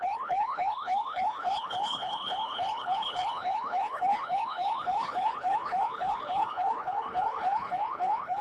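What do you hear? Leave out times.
Several sirens sounding at once.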